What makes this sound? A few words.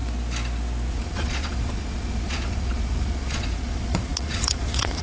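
crab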